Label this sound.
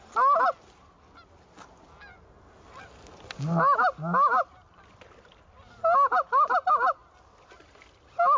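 goose call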